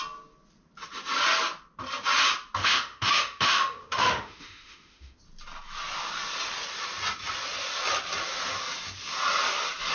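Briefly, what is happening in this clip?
Hand float rubbing over fresh cement render on a wall in scraping strokes: long unbroken passes.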